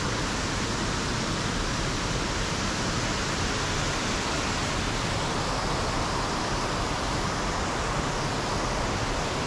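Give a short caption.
Waterfall rushing steadily: an even, unbroken hiss of falling water with no changes or breaks.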